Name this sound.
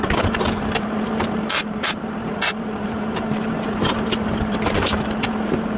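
power tool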